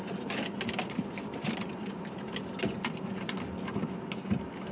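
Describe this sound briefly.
Scattered plastic clicks, taps and knocks at irregular intervals from handling the BMW E46's factory radio head unit as its connector clips are snapped back on and the unit is fitted back into the dash, over a steady low hum.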